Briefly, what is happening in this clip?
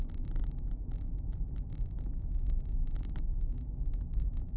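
Road noise inside a moving car: a loud, steady low rumble of tyres and engine.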